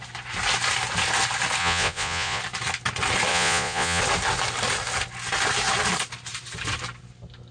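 Rustling and crinkling of a paper mailing envelope and plastic packaging handled by hand as a parcel is unpacked, stopping about seven seconds in.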